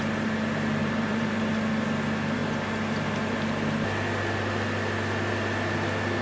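Steady hum of industrial plant machinery: a low drone with a faint high whine above it. The drone grows a little louder about halfway through.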